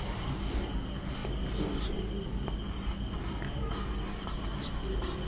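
Marker pen squeaking and scratching on a whiteboard in short strokes as a word is written, over a steady low hum.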